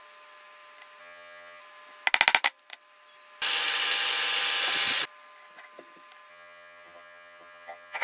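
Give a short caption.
Short bursts of rapid hammer taps on metal.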